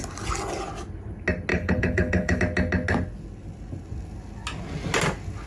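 A quick run of mechanical ratcheting clicks, about eight a second for under two seconds, typical of a stove's heat control being turned to set the burner. A single knock follows near the end.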